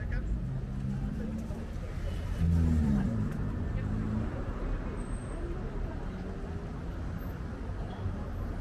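City street traffic, with cars running along the road beside the sidewalk as a steady rumble. A louder vehicle sound swells briefly about two and a half seconds in, and people talk nearby.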